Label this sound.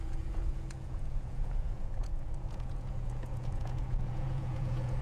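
truck engine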